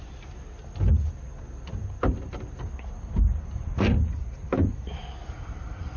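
Footsteps on the SeaDek-covered aluminum deck of a bass boat: about five dull thuds roughly a second apart, the fourth the loudest.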